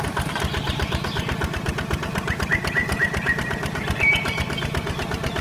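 Small engine of a homemade model hand tractor running steadily with a rapid, even chugging while it tows another model tractor by rope up a plank ramp. A few short high chirps sound around the middle.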